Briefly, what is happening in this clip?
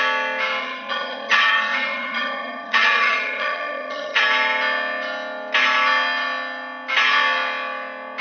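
Full peal of four church bells cast in Gescher, hung still in an open campanile and struck by hammers rather than swung.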